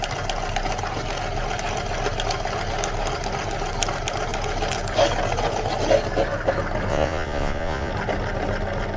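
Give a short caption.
Meat grinder running with a steady mechanical hum as it grinds frozen ice cream bars.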